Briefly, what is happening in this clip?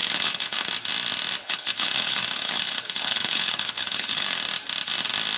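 Wire-feed welder arc welding a bead on a steel axle tube, running continuously with a few very brief breaks in the arc.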